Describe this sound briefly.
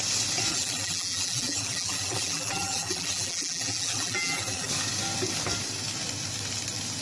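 Diced pork sizzling as it fries in a nonstick pan, stirred and scraped with a wooden spatula.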